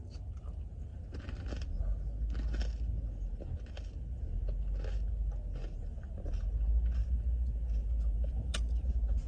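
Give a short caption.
Crisp panipuri shells crunching and being chewed close to the microphone, in a string of sharp crunches, over a low rumble.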